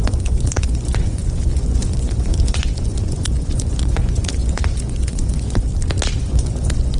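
Crackling fire: a steady low rumble with irregular sharp pops and crackles, about a dozen of them.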